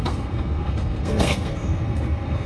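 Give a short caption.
Scattered metallic clicks and clunks over a steady low rumble: a Ford Fiesta's hood being released, lifted and propped, and parts handled in the engine bay.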